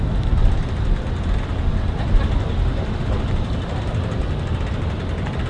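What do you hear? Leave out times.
Pickup truck towing an empty boat trailer up a boat ramp: a steady low engine and road rumble.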